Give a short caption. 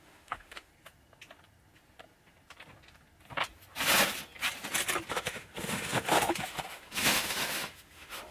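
Gloved hands moving glass jars, tins and plastic bottles out of a cluttered cupboard.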